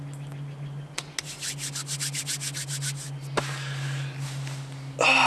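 Hands rubbing together in a brisk run of about eight strokes a second for nearly two seconds, then a softer rustle. A louder, noisy burst follows near the end.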